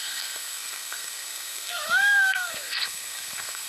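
A single high, drawn-out vocal call about two seconds in, its pitch rising and then falling, followed by a brief hiss.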